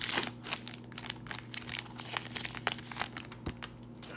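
Trading card pack wrapper crinkling and tearing as it is opened by hand, loudest at the start and stopping about four seconds in.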